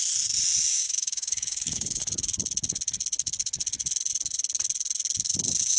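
Western diamondback rattlesnake rattling its tail in a continuous, steady high buzz of very rapid clicks: the warning of a coiled, defensive snake.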